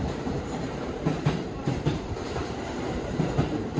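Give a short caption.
New York City subway train running along the tracks: a steady loud rumble of steel wheels on rail with sharp clacks over the rail joints.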